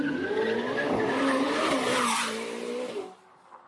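Ferrari SF90's twin-turbo V8 accelerating hard, loud, its engine note climbing in pitch and dropping back at each upshift. It cuts off suddenly about three seconds in.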